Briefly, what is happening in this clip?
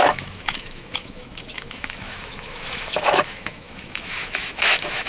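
Large kitchen knife slicing a red onion on a plastic cutting board.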